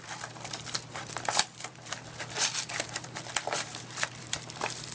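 Hands ripping open a taped mailing package: irregular tearing and crinkling of the wrapping and tape, in a quick uneven series of rustles and rips.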